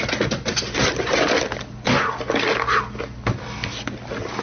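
Packaging and a cardboard box being handled: crinkling and rustling, with a sharp knock about two seconds in and a lighter one later.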